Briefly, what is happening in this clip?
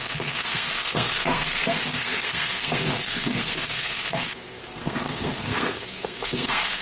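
Diced potatoes and ground meat sizzling in a hot nonstick frying pan, stirred with a wooden spoon that clicks and knocks against the pan now and then.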